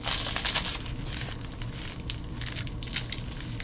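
The wrapper of a basketball trading-card pack crinkling as it is torn open and handled. There is a stronger rustle about half a second in, then scattered short crackles.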